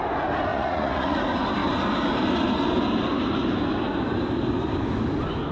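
Fighter jet flying past, its loud engine noise falling in pitch as it passes and fading out near the end.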